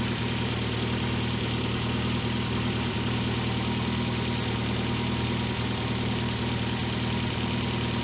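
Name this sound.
car engine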